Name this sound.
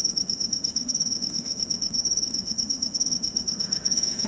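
cricket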